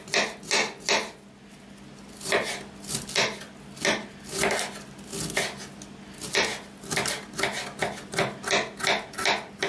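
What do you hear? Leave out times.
Kitchen knife chopping broccoli florets on a wooden cutting board.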